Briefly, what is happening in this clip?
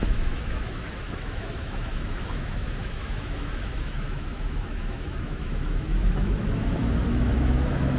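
City road traffic rumble with vehicle engines passing.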